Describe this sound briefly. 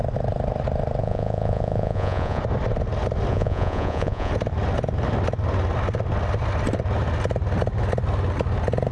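212 cc single-cylinder four-stroke engine of a motorized bicycle running under way, its note changing a few times.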